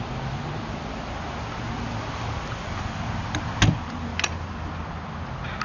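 Trailer entry door being unlatched and opened: a sharp latch click about four seconds in and a lighter click just after, over a steady low outdoor rumble.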